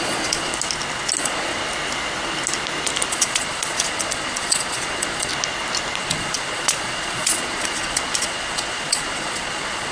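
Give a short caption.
Small plastic and metal parts clicking and tapping in the fingers as a Peco PL-15 micro-switch mounting plate and its switches are fitted back onto a PL-10E point motor.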